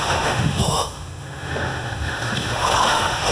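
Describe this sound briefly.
Small waves lapping in the shallows at the water's edge.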